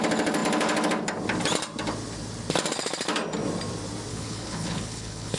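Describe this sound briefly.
Pneumatic rivet buster hammering against a wrought-iron floor beam, driving out a rivet whose head has been torch-cut. It runs in several bursts of rapid blows.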